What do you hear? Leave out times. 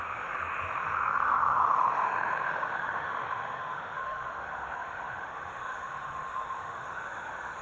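OO gauge model trains running past on the track, with a steady whirr of locomotive motor and wheels on rail.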